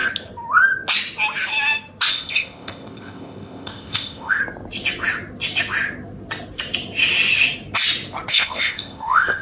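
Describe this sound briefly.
Budgerigar chattering: quick clicks, chirps and short squawks mixed with a few short rising whistles.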